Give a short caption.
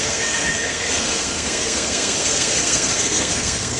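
Freight train of enclosed autorack cars rolling past close by: a steady, loud rattle and rumble of steel wheels on the rails and of the cars' bodies, with no locomotive in earshot.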